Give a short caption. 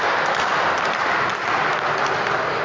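Wrestling crowd cheering and clapping in a large hall.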